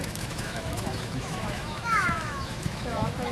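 Hoofbeats of a cantering horse on the sandy arena footing, with faint voices in the background.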